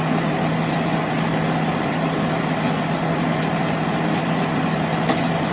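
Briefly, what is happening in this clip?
Steady low hum and hiss, with a couple of faint ticks from small wires being twisted together by hand.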